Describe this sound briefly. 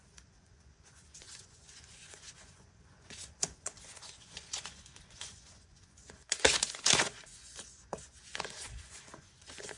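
Die-cut stickers and decorative paper sheets handled and shuffled by hand, giving irregular crinkling, rustling and light paper clicks.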